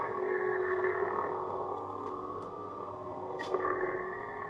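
Lightsaber idle hum from a Proffie sound board in a Korbanth MW1 Council saber, a steady electric drone just after ignition, with a brief swell about three and a half seconds in.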